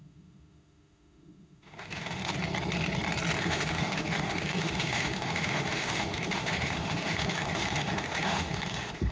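Hand-crank coffee grinder grinding beans: a steady gritty grinding that starts about two seconds in and stops just before the end.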